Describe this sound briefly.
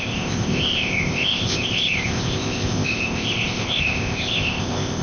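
Many small birds chirping in a dense, unbroken chorus of short high calls, over a low steady hum.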